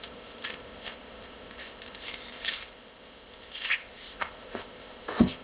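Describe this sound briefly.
Chef's knife cutting a red onion on a bamboo cutting board: scattered knocks and scrapes of the blade and onion on the wood.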